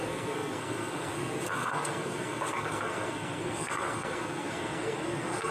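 Metal spatula clinking and scraping against a frying pan a handful of times while turning frying sweet potato pieces, the loudest strikes near the end, over a steady low hum.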